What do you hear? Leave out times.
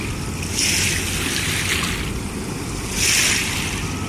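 Wind rumbling on the microphone.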